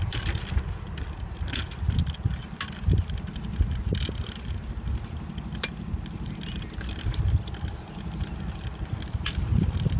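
Bicycle rattling and clinking as it rides over a rough dirt lane, with scattered sharp clicks over a steady low rumble.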